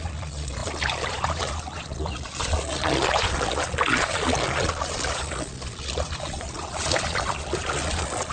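Pond water sloshing and swishing around a person's legs as he wades through it, in irregular surges with each stride, over a steady low rumble.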